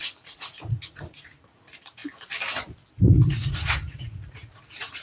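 Clear plastic wrapper on a stack of trading cards crinkling in short, scattered rustles as it is handled and peeled open by hand, with one short low sound a little after three seconds in.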